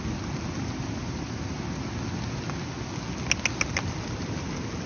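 Steady rain pattering on an umbrella overhead, with a quick run of four sharp ticks about three and a half seconds in.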